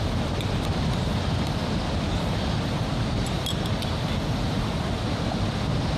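Metal chopsticks clicking lightly against a stainless steel plate as pieces of steak are picked up: a few sharp clicks about a second in and again around the middle, over a steady rushing background noise.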